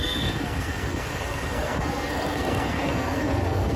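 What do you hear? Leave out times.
Wind buffeting the microphone on a moving motorbike, over a steady rumble of its engine and street traffic.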